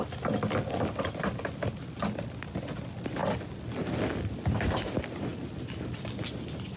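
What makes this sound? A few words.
handling noise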